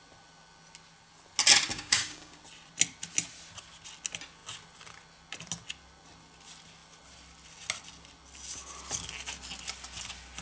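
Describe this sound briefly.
Small clicks, taps and scrapes of a plastic pry tool and metal tweezers on a phone's motherboard and internal parts as the board is pried loose.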